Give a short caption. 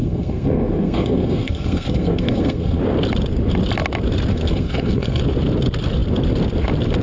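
Downhill mountain bike descending a rough dirt and rock trail, heard up close on the rider: a steady, loud rumble of tyres and wind with frequent rattles and knocks over the bumps.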